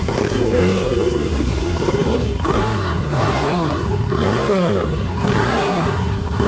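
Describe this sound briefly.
Ducati TT1's 750 cc air-cooled two-valve desmodromic V-twin (the Pantah engine), just started.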